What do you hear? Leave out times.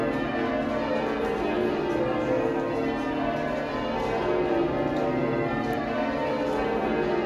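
York Minster's ring of twelve church bells, cast in 1925 with a 59 cwt tenor, rung full-circle by a band on ropes. The bells strike in quick, even succession, each row falling in pitch from the treble down to the heavy tenor, repeated row after row.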